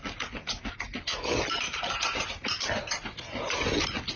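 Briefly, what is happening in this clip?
Close-up eating sounds: slurping and sipping from a spoon, chewing, and many small clinks of a metal spoon against a glass cup.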